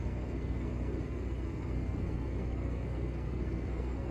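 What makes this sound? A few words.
engine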